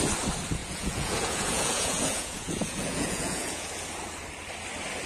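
Small lake waves lapping on a pebble shore, with wind on the microphone. The wash is louder in the first half and dies down towards the end.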